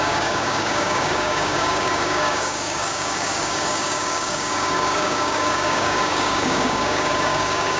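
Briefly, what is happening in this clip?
Automatic food packaging machine running, a steady mechanical clatter with a faint steady whine.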